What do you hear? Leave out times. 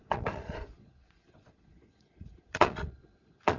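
Chef's knife on a wooden cutting board.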